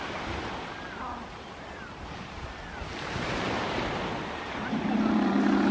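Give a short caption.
Surf washing in and out in slow swells.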